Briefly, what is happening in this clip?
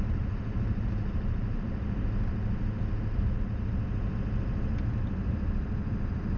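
1997 Ford F-350's 7.3-litre Power Stroke turbo-diesel V8 running steadily while the truck drives, heard from inside the cab as a constant low engine hum mixed with road noise.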